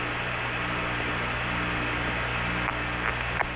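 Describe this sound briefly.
Steady hum and hiss of the Apollo air-to-ground radio link with no one talking.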